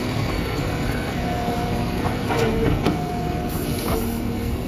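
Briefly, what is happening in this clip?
Tata Hitachi Shinrai Prime backhoe loader's diesel engine running steadily as the backhoe digs.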